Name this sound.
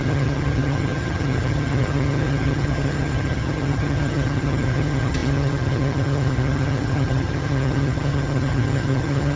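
locomotive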